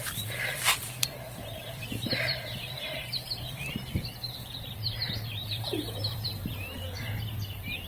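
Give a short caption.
Small birds chirping in many quick, short calls, over a low steady hum, with a few sharp taps.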